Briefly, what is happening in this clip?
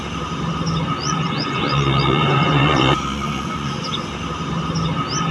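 Birds chirping over a steady low hum.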